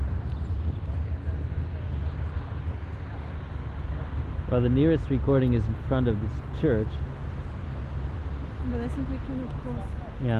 In front of CTM lounge, Aporee workshop
radio aporee sound tracks workshop GPS positioning walk part 1